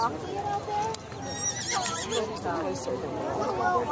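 A Chincoteague pony whinnying: a short, high, wavering call about one and a half seconds in, over the talk of onlookers.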